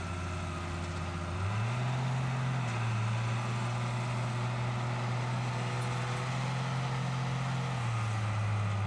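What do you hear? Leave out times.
Heavy earthmoving machine's diesel engine running under load.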